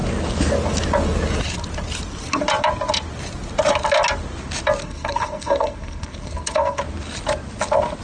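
Knife blade shaving kernels off a raw corn cob into an open aluminium drink can: irregular crisp scrapes and clicks, some with a brief metallic ring as kernels hit the can.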